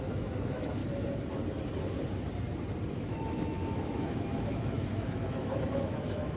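KRL electric commuter train running on the rails: a loud, steady rumble of wheels and running gear, with faint thin whining tones coming and going.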